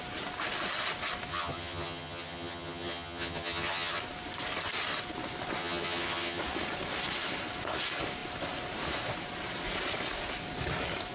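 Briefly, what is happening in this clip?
Rustling and light scraping in short, irregular strokes as hands and a nylon jacket work at a bowl.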